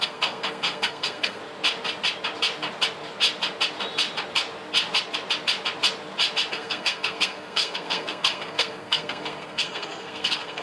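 Train wheels clattering over rail joints in a fast, uneven run of clicks, about four a second, over a steady hum.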